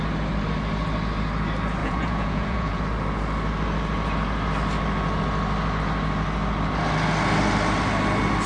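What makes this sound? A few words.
wheel loader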